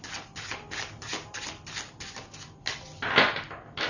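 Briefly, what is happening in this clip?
A deck of oracle cards being shuffled by hand.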